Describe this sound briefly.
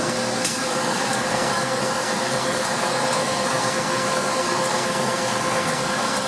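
Mori Seiki SL8-C CNC slant-bed lathe running: a steady mechanical hum and hiss with several whining tones that shift slightly in pitch as the tool turret and carriage move.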